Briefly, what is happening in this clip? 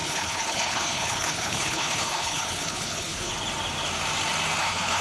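Steady street traffic: the engines of cars, pickups, a truck and motorcycles running at low speed over a potholed road. The noise stays even.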